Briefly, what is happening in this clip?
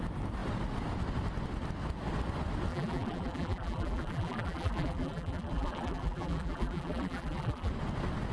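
Motorcycle riding on a gravel road, with a steady rush of wind on the microphone over the engine and tyres on loose gravel.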